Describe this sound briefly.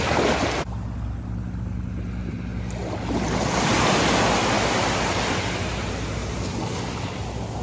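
Small waves breaking and washing up a sandy beach.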